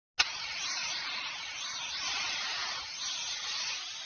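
Aerosol spray-paint can hissing steadily. It starts with a sharp click about half a second in, out of dead silence.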